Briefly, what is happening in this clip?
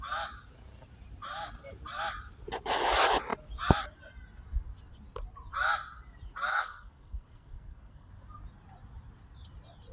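Crows cawing: a series of about seven harsh caws at irregular intervals.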